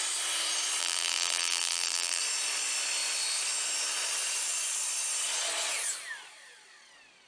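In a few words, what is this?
mitre saw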